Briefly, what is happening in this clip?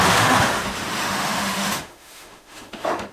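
Plastic Systainer tool cases being pulled from the slide-out shelves of a storage unit and stacked: a run of knocks and clacks.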